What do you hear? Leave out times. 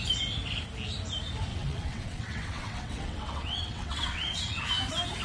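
Small birds chirping.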